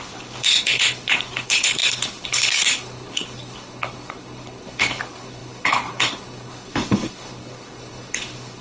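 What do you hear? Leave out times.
Large plastic building blocks clicking and clacking as they are handled and pressed onto one another, in scattered clusters of sharp clicks with pauses between. A faint steady low hum runs underneath.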